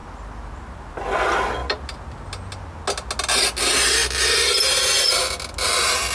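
Manual tile cutter's scoring wheel scraping along a sheet of 6 mm glass as the carriage is pushed down the rails: a gritty, scratchy hiss lasting about four seconds with a brief break partway, after a shorter scrape a second or so in. This is the score line being cut before the glass is snapped.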